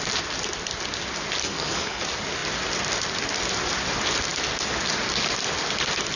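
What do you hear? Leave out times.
Steady rain falling, with many sharp, close drop impacts over an even hiss.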